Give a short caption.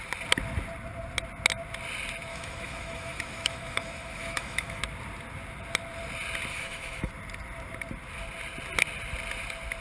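Airflow rushing over a skydiver's camera during a parachute descent in rain, with many irregular sharp ticks of raindrops striking the camera.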